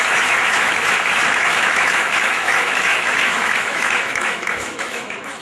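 Audience applauding with many hands clapping, the applause dying away near the end.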